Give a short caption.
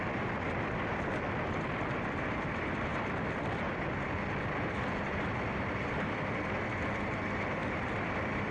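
Honda CBR600 F2's inline-four engine running at a steady cruise, picked up by a camera mounted on the motorcycle, under a constant rush of wind and road noise.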